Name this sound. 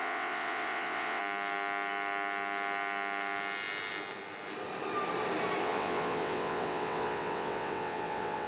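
TIG welder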